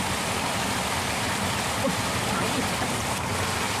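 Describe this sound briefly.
Muddy water pouring steadily in several thin falls over an earth bank into a pool, an even rushing with no change in level.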